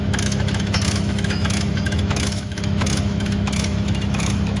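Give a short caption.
Mini digger's diesel engine running steadily, with irregular sharp metallic clicking over it from the lever chain hoist and chain as a new rubber track is pulled on.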